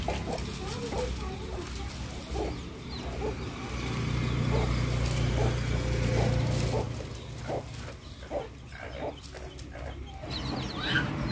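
Chickens clucking in short repeated calls, with higher calls near the end, over the rustle and crackle of dry twigs being gathered into a bundle.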